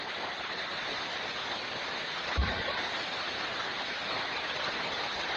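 Steady hiss of background noise on an open microphone, with one brief soft low bump a little past halfway.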